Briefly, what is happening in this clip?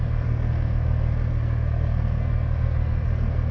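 Caterpillar diesel engine of a Kenworth T800H tandem dump truck with loud stacks, idling steadily.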